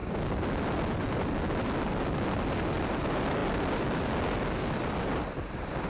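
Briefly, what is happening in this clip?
Loud, steady wind rush buffeting a helmet-mounted camera's microphone on a moving motorcycle, with the bike's running and road noise mixed in underneath.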